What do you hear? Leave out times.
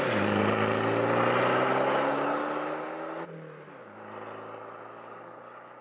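Alfa Romeo MiTo engine and exhaust accelerating hard through the gears.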